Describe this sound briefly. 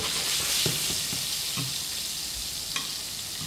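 Bacon-wrapped scallops frying in butter in a stainless steel pan, a steady sizzle.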